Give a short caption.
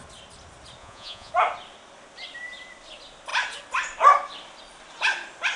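Dogs barking in short bouts.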